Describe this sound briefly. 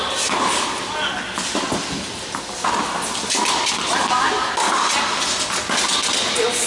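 Voices talking in an echoing indoor tennis hall.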